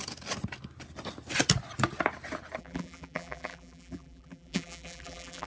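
Cardboard box being torn open by hand: the glued top flap ripping loose, then cardboard and packing rustling in a string of irregular sharp rips and scrapes, loudest about one and a half seconds in.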